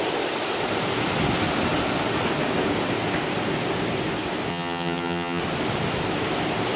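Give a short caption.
Hurricane-force wind gusting and buffeting the microphone, with a steady rushing noise that swells and eases.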